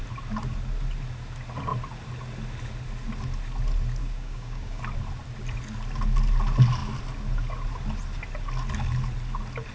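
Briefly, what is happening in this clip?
A small boat engine running low and steady, a constant rumble with a few faint clicks over it.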